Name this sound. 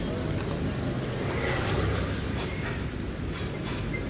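road traffic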